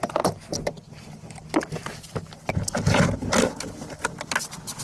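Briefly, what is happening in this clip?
Metallic clicking and rattling of a Toyota RAV4 rear seat's release cable and seat-frame hardware as the cable end is worked loose by hand.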